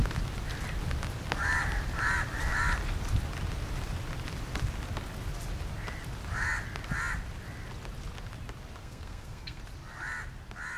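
Crows cawing in groups of two or three harsh calls, a few seconds apart, over a steady low rumble. The sound fades out near the end.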